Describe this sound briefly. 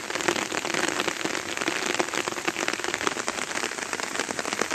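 Steady patter of rain falling on grass and leaves, a dense, even crackle of many small drops.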